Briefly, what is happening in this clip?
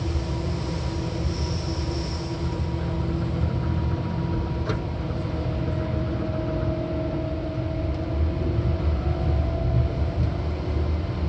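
Seibu 4000 series electric train running, heard inside the passenger car: steady wheel-and-track rumble with a motor whine that slowly rises in pitch.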